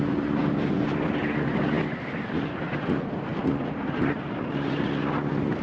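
Kawasaki Z750 motorcycle running at riding speed, a steady engine hum under heavy wind rush on the phone's microphone. The engine note fades into the wind in the middle and comes back near the end.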